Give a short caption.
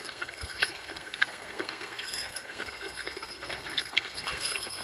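Team of draft horses (two Belgians and a Suffolk) walking abreast over tilled soil pulling a disk harrow: irregular hoof falls on loose earth, with the trace chains and harness hardware clinking and rattling.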